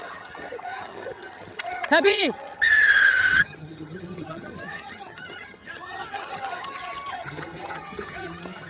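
A referee's whistle blown once about two and a half seconds in: a single steady blast of under a second that drops slightly in pitch at the end. Shouts and chatter of players and spectators run underneath, with one short rising call just before the whistle.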